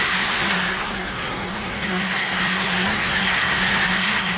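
Popcorn caramelizer machinery running with a steady hum and an even hiss.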